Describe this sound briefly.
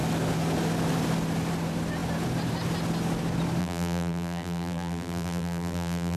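Motorboat engine running steadily while towing, with the rush and splash of its wake; the engine's pitch shifts a few times.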